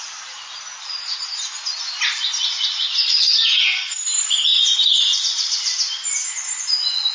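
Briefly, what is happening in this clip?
Songbirds singing.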